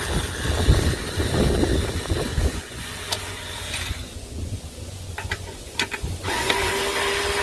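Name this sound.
power driver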